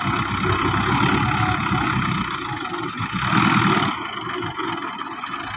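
Fiat 640 tractor's diesel engine running hard under load as its front blade pushes soil up into a trolley, swelling briefly about three and a half seconds in and then easing off.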